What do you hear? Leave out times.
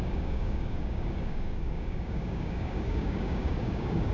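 Steady cockpit noise of airflow and engines in a Boeing 737-800 on final approach.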